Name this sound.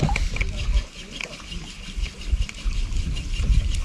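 wind noise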